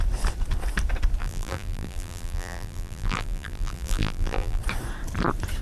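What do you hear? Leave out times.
Close-miked eating sounds: chewing a soft glazed donut, with many small wet clicks and smacks from the mouth.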